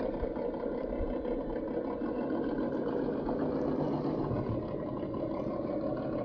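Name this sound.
RC car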